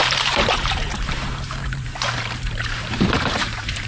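Water splashing and sloshing at a small boat's side as a hooked bass is played and brought toward the landing net, with irregular knocks of gear handling. A steady low hum runs underneath and drops slightly in pitch about halfway through.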